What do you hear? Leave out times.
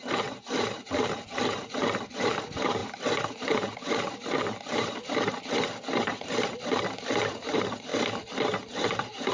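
Homemade pump drill boring into a hard stone slab.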